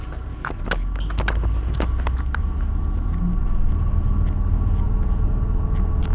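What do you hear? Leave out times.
Irizar i2e battery-electric bus standing at a stop.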